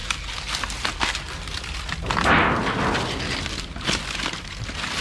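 Footsteps crunching and crackling through dry fallen palm fronds and leaf litter, with a louder rustling swish of fronds about two and a half seconds in.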